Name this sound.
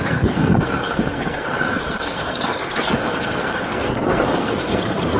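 bird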